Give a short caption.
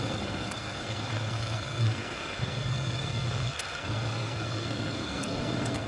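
Milling machine running with an end mill cutting into an aluminium ring: a steady motor drone with a high whine, broken by a few sharp ticks.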